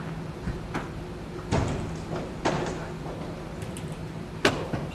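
A few sharp knocks and thuds echoing in a concrete parking garage, the loudest about four and a half seconds in, over a steady low hum.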